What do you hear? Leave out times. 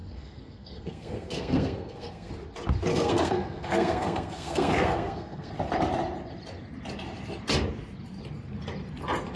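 Irregular knocks, clanks and scraping of metal from work on a steel-framed metal roof.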